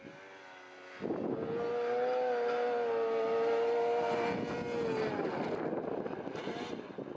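Snowmobile engine, faint at first, then loud from about a second in, held at high, steady revs for a few seconds before turning rougher near the end.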